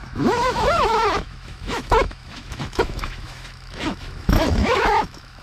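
Two drawn-out wordless vocal sounds, each about a second long, rising and then falling in pitch, with a few knocks between them over a low steady hum.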